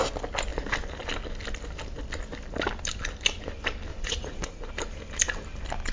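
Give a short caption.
A person close to the microphone, slurping and chewing wide, flat noodles coated in chili oil.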